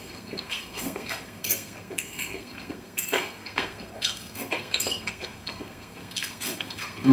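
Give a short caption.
A fork clinking and scraping against a plate as food is scooped and eaten, heard as scattered short clicks.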